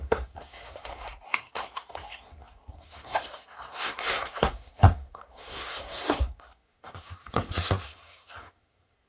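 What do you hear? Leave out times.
Hands opening and unfolding a thin white cardboard box: irregular scraping and crinkling of paperboard, broken by sharp snaps as flaps and tabs are pulled free.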